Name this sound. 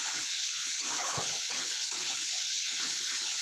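frying food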